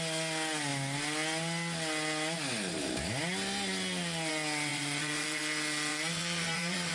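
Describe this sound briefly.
Two-stroke chainsaw on an Alaskan chainsaw mill running at full throttle, ripping lengthwise through a log.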